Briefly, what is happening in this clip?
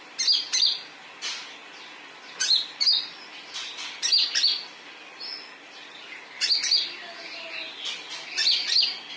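Male konin (sunbird) calling.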